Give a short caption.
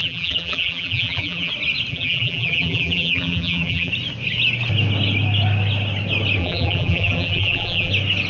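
A flock of three-day-old broiler chicks peeping continuously, a dense chorus of many short high cheeps overlapping, over a low steady hum.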